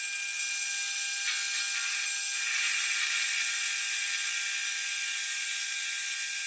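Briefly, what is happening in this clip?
Metal lathe turning a steel workpiece.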